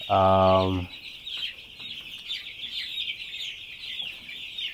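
A crowd of young broiler chicks peeping continuously. Early on, a man's voice makes one short low sound.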